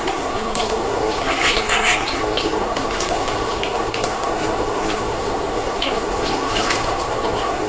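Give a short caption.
Knife blade clicking and scraping against a steel plate while it cuts a soft gram-flour pancake into pieces: scattered light clicks.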